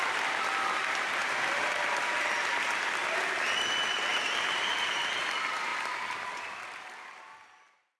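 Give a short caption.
Concert audience applauding steadily, with scattered voices calling out over the clapping.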